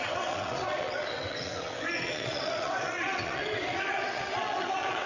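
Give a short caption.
Basketball game in a large gymnasium: the ball bouncing on the hardwood court amid a constant mix of player and spectator voices, all echoing in the hall.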